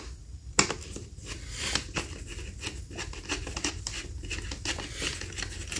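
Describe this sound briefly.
Screwdriver clicking and scraping against the plastic intake and carburetor mounting of a disassembled Echo CS-271T top-handle chainsaw as the carburetor is being taken off: irregular small clicks and scratches.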